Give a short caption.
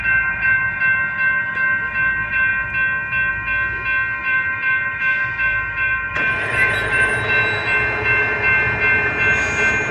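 Railroad grade-crossing warning bells ringing in a steady, rapid pulsing beat.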